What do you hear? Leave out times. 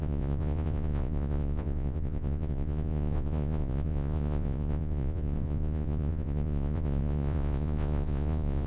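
Bell UH-1 Huey helicopter's rotor and gas-turbine engine heard from inside the cockpit, loud and steady, as the aircraft lifts off and climbs away.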